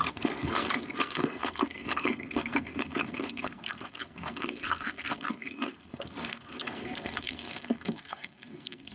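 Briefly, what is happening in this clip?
Close-miked eating sounds of pork-belly kimchi jjigae: wet chewing and mouth sounds, slurps of broth from a wooden spoon, and the spoon working in the bowl.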